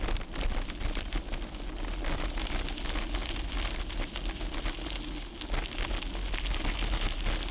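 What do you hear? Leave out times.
Riding noise of a Gary Fisher Tassajara mountain bike picked up by a camera taped to its handlebars: a steady crackling rumble of tyres on the road and the mount vibrating, with many small clicks and rattles.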